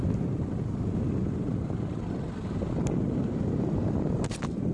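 Motorcycle riding along a bumpy dirt trail: a steady, loud engine and tyre rumble mixed with heavy wind buffeting on the microphone, with a few short sharp clicks about three seconds in and again near the end.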